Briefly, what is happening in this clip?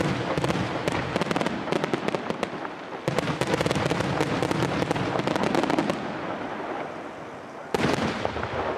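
Fireworks display.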